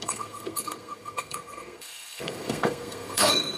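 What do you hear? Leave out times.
Light metal clinks and handling of a thin stainless steel cup in a bench-mounted hand punch.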